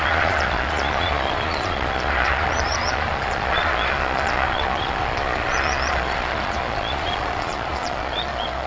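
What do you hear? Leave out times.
A small brown warbler singing from a perch.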